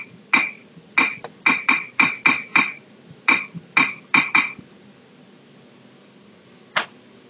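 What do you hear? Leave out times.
Key taps on a large interactive touchscreen's on-screen keyboard, sharp clicks with a short bright ring, about thirty in all. They come in two quick runs of typing with a pause between.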